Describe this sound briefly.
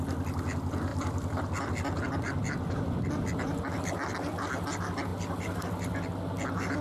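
Mallard ducks quacking repeatedly over the steady low running of a narrowboat engine at idle.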